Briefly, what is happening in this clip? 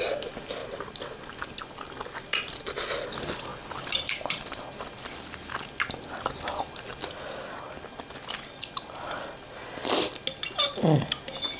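Close-miked chewing of pho rice noodles.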